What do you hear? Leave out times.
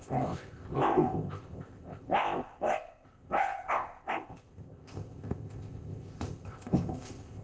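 Dog barking and yipping in a string of short calls, about a dozen.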